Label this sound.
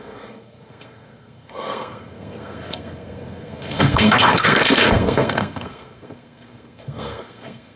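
handling noise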